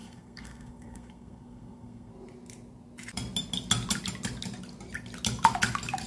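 Wire whisk beating raw eggs in a bowl by hand: a fast run of clinks and scrapes of the wires against the bowl, starting about halfway through, after a few faint clicks as an egg is broken open.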